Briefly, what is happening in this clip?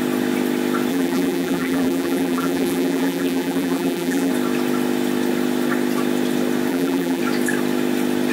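Aquarium pump humming steadily, with faint water trickling and tiny drips.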